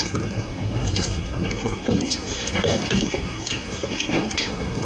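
Close-miked chewing with wet mouth smacks, together with the squish of rice and mashed bhorta being mixed by hand on a brass plate. The sound is a string of short, irregular clicks and smacks.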